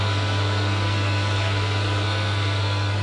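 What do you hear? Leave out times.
AL960B hobby metal lathe running steadily, its motor and drive humming with several steady tones as it turns an aluminium flywheel blank under the cutting tool.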